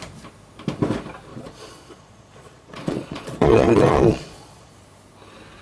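Light clicks and taps from handling the opened plastic joystick housing and its switch contacts, with a louder, noisy rustle lasting under a second about three and a half seconds in.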